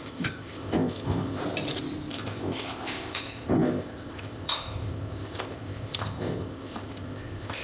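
Metal cutlery clinking and scraping on ceramic plates as pancakes are cut and eaten: several sharp, ringing clinks at irregular intervals, over a steady low hum.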